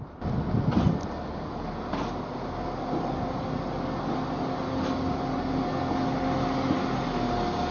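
West Midlands Railway diesel multiple unit passing close by. The sound comes in suddenly under half a second in, then runs as a steady hum with a couple of held tones, and a few sharp clicks as the wheels cross rail joints.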